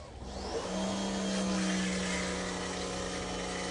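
Pressure washer motor coming on about a second in and running with a steady hum while the car is sprayed down.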